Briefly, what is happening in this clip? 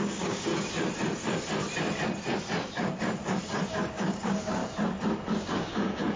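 Midland 4F 0-6-0 steam locomotive pulling away with a passenger train, its chimney exhaust beating fast and evenly.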